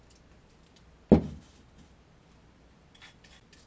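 A single dull thud about a second in as a metal aerosol can of gun oil is set down on the table, dying away quickly, followed by a few faint small clicks from handling the pistol frame near the end.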